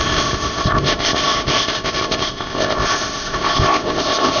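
Dry paper towel rubbing over an oiled wooden cutting board in a quick wipe-down that takes off the last excess oil, a faint rubbing hiss, with a soft knock about a second in.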